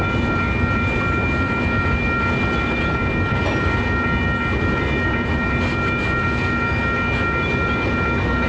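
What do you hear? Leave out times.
Freight train of tank cars rolling steadily past: wheels rumbling and clattering over the rails, with steady high-pitched ringing tones over the rolling noise.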